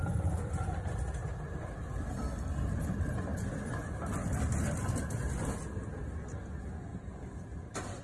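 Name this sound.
tram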